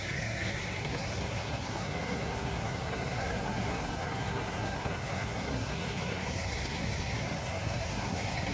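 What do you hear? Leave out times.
Farm tractor's diesel engine running steadily, with no change in speed.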